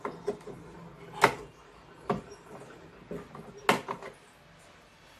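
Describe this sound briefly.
Scattered clicks and knocks of hands handling wires and the plastic case at a PWM solar charge controller's screw-terminal block.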